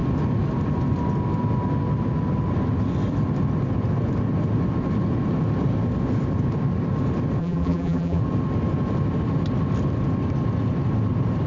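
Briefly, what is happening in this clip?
Cabin noise of an Airbus A350-900 on final approach, heard from a window seat by the wing: a steady low rumble of airflow and the Rolls-Royce Trent XWB engines at approach power, with a faint steady high whine on top.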